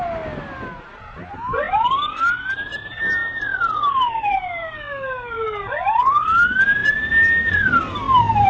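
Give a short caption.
Siren wailing.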